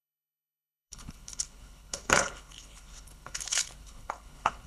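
Silent for about the first second, then sharp plastic clicks, cracks and scraping as the plastic power base of a cordless electric jug kettle is prised apart by hand, with one loudest crack near the middle.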